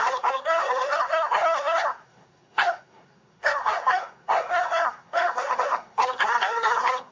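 Phone ringtone playing a warbling, yip-like tone: one long stretch at the start, a short blip, then four even bursts of just under a second each, cutting off near the end.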